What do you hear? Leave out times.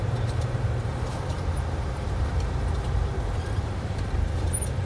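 Cab of a truck driving along a rough gravel road: a steady low rumble of engine and tyres on gravel.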